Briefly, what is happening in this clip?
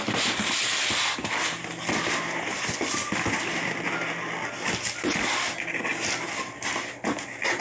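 Cardboard box and plastic packing being handled and rummaged through, a continuous rustling and crackling with scattered sharp clicks and knocks.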